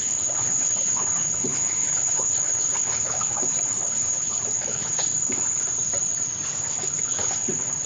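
Insects in the waterside vegetation buzzing with a steady, high-pitched drone, with faint scattered ticks underneath.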